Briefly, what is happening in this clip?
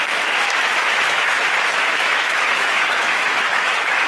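Audience applauding.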